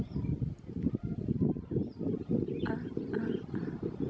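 Wind buffeting the microphone outdoors: a loud, choppy low rumble, with a few faint bird chirps above it.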